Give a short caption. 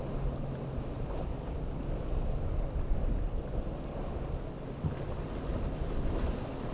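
Wind buffeting the microphone over the steady rush of rough sea and waves, with boat engines running in the background.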